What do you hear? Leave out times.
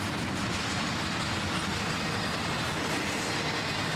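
Double-stack intermodal container train's well cars rolling past: a steady rumble of steel wheels on rail.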